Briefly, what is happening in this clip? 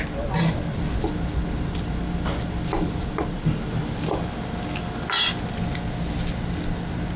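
A Chinese cleaver knocking and scraping on a wooden chopping block, among scattered metal clinks of kitchen utensils: short separate sounds at uneven intervals, over a faint steady hum.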